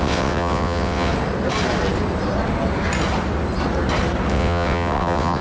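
Rodeo arena ambience: background voices of the crowd and a steady hum, broken by a few sharp knocks, the loudest about one and a half seconds in.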